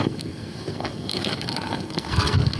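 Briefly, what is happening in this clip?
Water poured in a thin stream from a kettle into a plastic basin, splashing and trickling.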